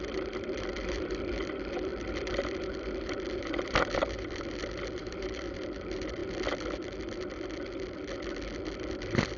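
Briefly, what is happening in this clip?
Street traffic of motorcycles and cars, their engines running steadily close by, with a few sharp clicks and knocks scattered through.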